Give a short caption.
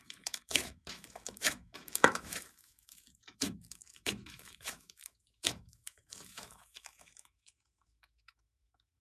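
Hands kneading, squeezing and stretching a large lump of glossy slime: irregular squelches and crackling pops of trapped air.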